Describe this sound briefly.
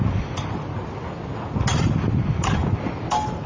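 Practice longswords clashing during sparring: about ten sharp blade-on-blade clacks, some in quick pairs, over low wind rumble on the microphone.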